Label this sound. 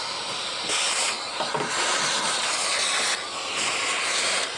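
vacuum cleaner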